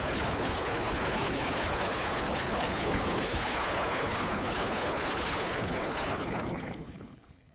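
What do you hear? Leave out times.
Loud, even rushing noise from an RC model plane, picked up by the camera on its wing: propeller and airflow noise during landing and the rollout on grass.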